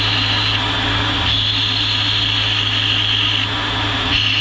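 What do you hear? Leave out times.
Tormach 770M+ CNC mill spindle spinning a metal part at about 3000 rpm against a fixed turning tool, the mill turning it like a lathe at 8 thou per rev.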